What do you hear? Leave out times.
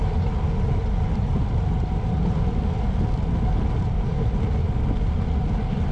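Steady wind rushing over the microphone of a camera riding on a moving bicycle, with road and tyre noise from riding on asphalt underneath.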